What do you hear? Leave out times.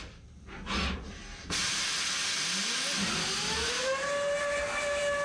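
Biemmepi 5-axis CNC milling machine for eyeglass frames at work.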